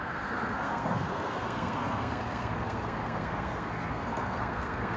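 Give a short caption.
Steady outdoor background noise with a low rumble, the sound of vehicle traffic around a car lot.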